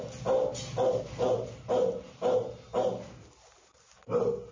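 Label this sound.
dog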